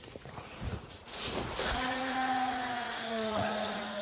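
A sea-fishing rod swished through a gentle cast, then a steady whine that slowly falls in pitch as line runs off the spinning reel while the lead flies out.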